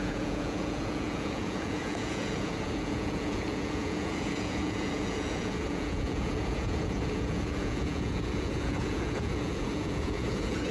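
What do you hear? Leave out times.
A standing electric multiple unit hums steadily at the platform.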